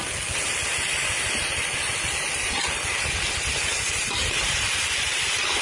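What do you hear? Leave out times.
Chili, garlic and shrimp-paste mix frying in a large metal wok, stirred with a metal ladle that clicks and scrapes against the pan.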